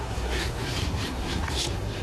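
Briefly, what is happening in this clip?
Newborn San'in Shiba puppies crawling and nursing against their mother, making small irregular scratches and clicks as their claws scrabble on the cardboard floor, over a steady low hum.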